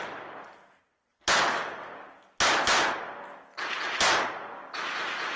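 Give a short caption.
Sig Sauer Emperor Scorpion 1911 pistol firing .45 ACP in rapid strings, with short pauses between strings. Each shot echoes in a covered, roofed shooting bay.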